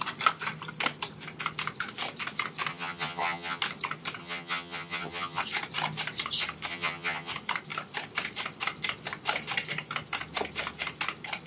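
Wire hand whisk beating eggs in a plastic bowl: a fast, steady clatter of several strokes a second as the eggs are whipped to a froth.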